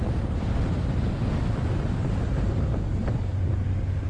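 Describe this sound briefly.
Heavy wind rushing over a helmet-top action camera's microphone at road speed, with the BMW R1150R's boxer twin engine running steadily underneath.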